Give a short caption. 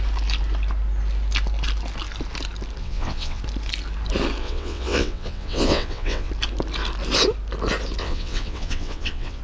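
Close-up eating sounds: a person biting, chewing and gnawing meat off braised pig tail, with irregular wet clicks throughout, over a low steady hum.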